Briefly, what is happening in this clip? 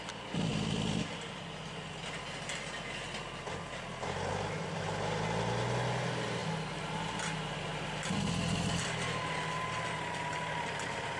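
Log truck running, an engine with mechanical rattling and clatter.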